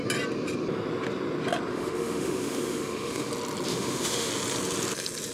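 Small canister gas stove burner running steadily, with a few light clinks of the aluminium frying pan being set on it; from about four seconds in, a steak sizzles as it goes into the hot pan.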